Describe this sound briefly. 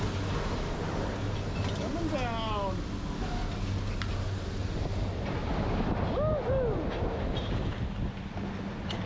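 Detachable chairlift terminal machinery (Doppelmayr CLD-260) running with a steady low hum, with a couple of brief whistling glides as the chair is carried out.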